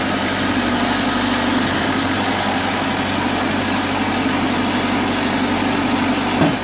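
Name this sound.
sawmill engine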